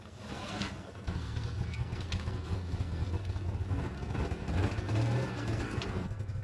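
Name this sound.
snowmobile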